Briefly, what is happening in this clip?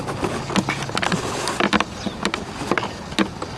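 Camcorder zoom motor whirring as the lens zooms out.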